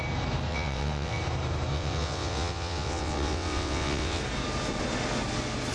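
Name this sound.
freight train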